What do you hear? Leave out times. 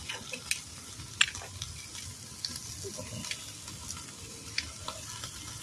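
Steaks sizzling on a charcoal kettle grill grate: a steady faint hiss with scattered sharp crackles and pops.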